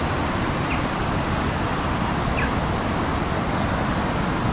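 Steady outdoor background noise, with wind rumbling unevenly on the microphone. Two faint short chirps come about a second in and again about two and a half seconds in.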